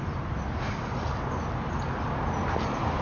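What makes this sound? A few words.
footsteps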